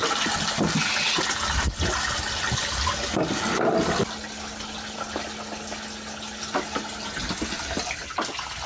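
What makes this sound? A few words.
water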